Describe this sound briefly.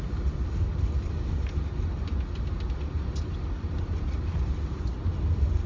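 Steady low road rumble inside a moving car's cabin at highway speed.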